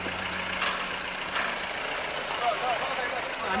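A vehicle's engine idling with a steady, noisy hum, faint voices behind it, and a man starting to speak near the end.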